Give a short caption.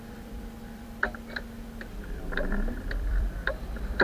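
Bus engine idling with a steady hum.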